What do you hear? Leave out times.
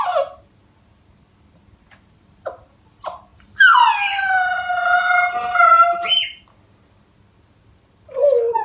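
Siberian Husky puppy howling: a few short cries.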